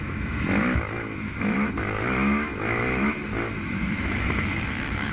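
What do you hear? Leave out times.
Honda TRX450R sport quad's single-cylinder four-stroke engine being ridden hard, revving up and falling back over and over as the rider accelerates and shifts gears.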